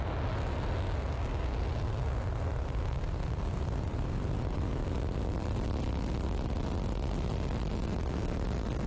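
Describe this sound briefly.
Falcon 9 rocket's nine Merlin engines at liftoff and climb-out: a loud, steady roar, strongest in the deep bass.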